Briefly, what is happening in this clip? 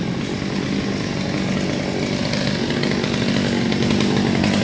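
Stihl MS 200 T top-handle chainsaw's two-stroke engine running steadily.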